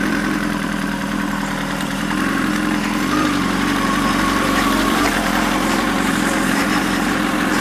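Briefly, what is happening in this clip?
Honda CBR1000RR sport bike's inline-four engine running at low revs as the bike rolls slowly, a steady even note that shifts slightly in pitch a couple of times.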